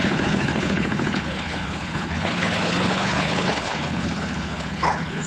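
ATV engine idling with a steady low pulsing run, its pitch and level stepping abruptly a few times.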